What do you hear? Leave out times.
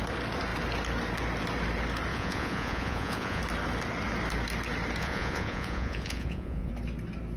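Model train running around the track: a steady rumble of the locomotive's motor and the rolling cars, with scattered light clicks.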